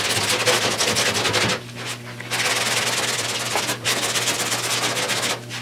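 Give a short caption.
Hand sanding of cured body filler with a long sanding block and 80-grit paper.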